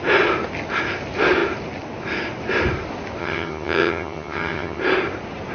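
A person breathing hard from climbing a steep trail: short, even puffs of breath in and out, about two a second.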